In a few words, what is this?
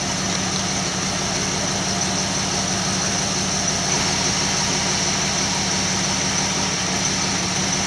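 vehicle engine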